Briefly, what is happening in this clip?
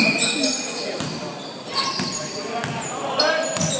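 Basketball game in a large echoing hall: sneakers squeaking in short high chirps on the hardwood court, the ball bouncing, and players' and spectators' voices.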